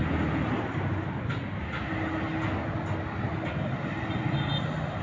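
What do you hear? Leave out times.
A Philippine National Railways diesel commuter train running past: a steady rumble with scattered light clicks, over road traffic.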